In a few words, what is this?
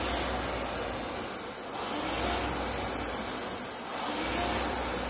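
rowing machine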